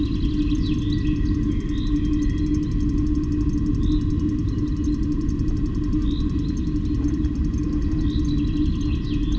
small gulf, mariborski otok, river drava - glass bowls